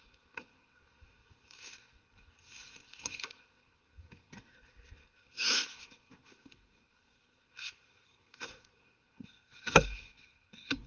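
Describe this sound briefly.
A long-handled bark spud knocking into a freshly felled log and tearing strips of bark from it: sharp knocks.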